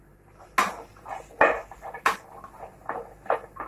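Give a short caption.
Wooden spatula knocking and scraping against a frying pan as vegetables are stirred.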